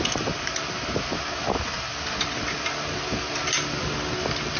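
A steady mechanical hum with scattered light clicks and taps of hand tools on metal, one sharper click about three and a half seconds in.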